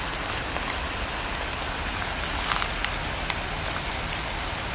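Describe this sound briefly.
Container freight train rolling away along the track.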